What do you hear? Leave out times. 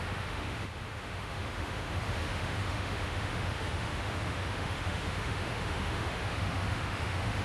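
Niagara Falls: a huge volume of water pouring over the brink, a loud steady rush with a deep low rumble beneath it.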